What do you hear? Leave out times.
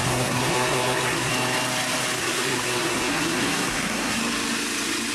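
Kohler Command Pro CV224 single-cylinder engine on a walk-behind mower running steadily under load while mulching tall damp grass, without bogging down.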